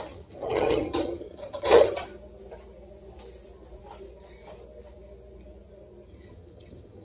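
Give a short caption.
A metal spoon dipped into a pot of soup to take a taste.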